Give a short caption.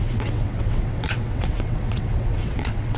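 Baseball trading cards being flipped through by hand, one card slid off the stack after another: irregular light clicks and slides of card on card, over a steady low hum.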